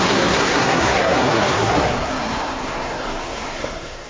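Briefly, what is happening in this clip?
Sea waves washing onto a shore.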